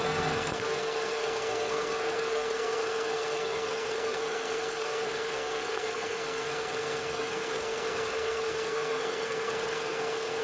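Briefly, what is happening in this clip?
A steady machine hum with one strong, even tone, unchanging throughout.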